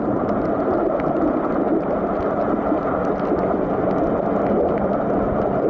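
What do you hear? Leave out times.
Steady muffled water noise picked up by a camera filming underwater.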